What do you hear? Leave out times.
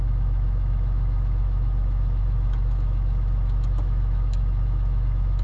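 An engine idling steadily, with a few light metallic clicks as a spanner works on wiring terminals.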